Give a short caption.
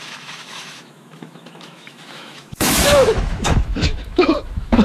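Paper rustling as it is crumpled.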